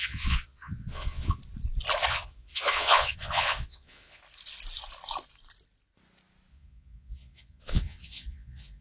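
Wet sounds of cooking in a pot in several short bursts, such as liquid splashing and food being stirred, then a single sharp knock about eight seconds in.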